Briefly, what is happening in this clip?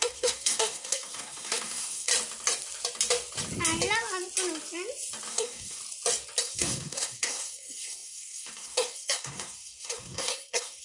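Chopped okra frying in oil, stirred with a steel spoon in a pan: repeated scraping and clinks of metal on the pan over a light sizzle.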